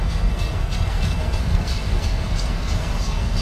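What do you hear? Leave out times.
A stopped diesel passenger train running at idle.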